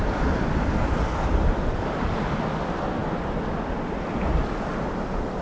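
Wind blowing across the microphone over choppy sea water washing around a kayak: a steady rushing noise with a low rumble that swells and eases.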